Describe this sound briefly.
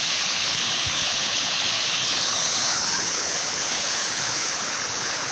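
Tall waterfall pouring into a pool.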